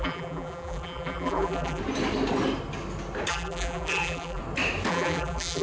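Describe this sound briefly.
A series of knocks and clatters, about eight or nine, from objects being handled and set down.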